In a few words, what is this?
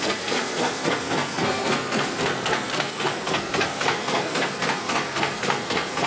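cutting machine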